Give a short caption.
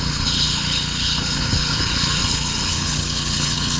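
Troy-Bilt gas pressure washer running steadily, with the hiss of its water jet spraying.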